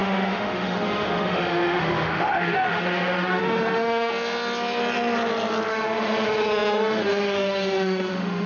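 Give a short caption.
Several short-track stock cars racing around a paved oval, their engines running hard. The engine pitch rises and falls again and again as the cars accelerate and lift through the turns.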